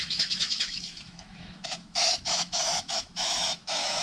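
Cooking oil spray hissing in a string of short bursts, starting about two seconds in, as the can is sprayed over and over.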